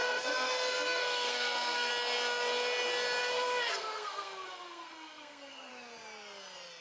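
Hand-held electric power planer running at a steady high whine as it shaves the sharp edge (arris) off a length of rough recycled hardwood. About three and a half seconds in it is switched off, and its whine falls slowly in pitch and fades as the cutter block winds down.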